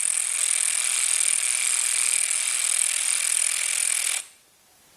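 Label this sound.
power wrench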